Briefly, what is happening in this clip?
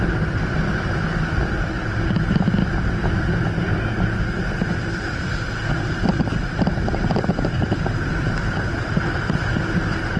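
Motorboat engine running under way, steady and loud.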